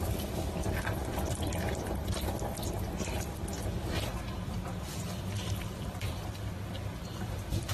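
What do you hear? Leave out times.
Soft wet stirring and scraping in a pan of creamy sauce, as pasta water and bow-tie pasta go in.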